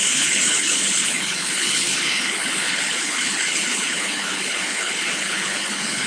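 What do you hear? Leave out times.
Small portable electric pressure-test pump running steadily, pushing water into a PVC layflat hose as the line pressure climbs during a burst test.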